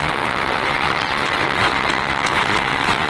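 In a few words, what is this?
traffic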